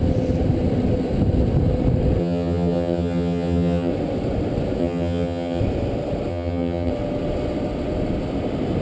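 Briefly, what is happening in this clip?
Go-kart on a smooth concrete track, its motor droning with a pitch that wavers up and down through the corners over a rough rumble from the kart. Past the two-thirds mark the pitch falls steadily and the rumble drops away as the kart slows.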